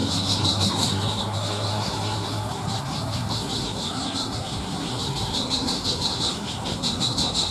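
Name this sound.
animal chorus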